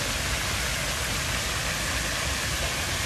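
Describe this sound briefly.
Park fountain's rows of thin water jets falling into the pool, a steady splashing hiss.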